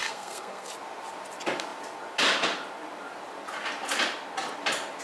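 A few light knocks and taps from handling, with one sharp, louder knock about two seconds in.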